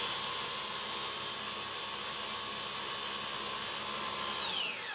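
Philips Avent SCF870 steamer-blender's motor running with a steady whine as it blends steamed fish and rice into purée, one of several short pulses, then spinning down with a falling pitch near the end.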